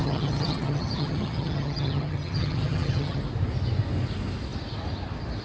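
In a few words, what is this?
wind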